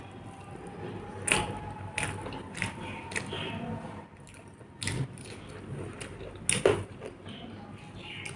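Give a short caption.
Close-up eating sounds: chewing and biting, with scattered sharp clicks and crunches as fingers scoop khichuri across a steel plate and a crisp papad is broken.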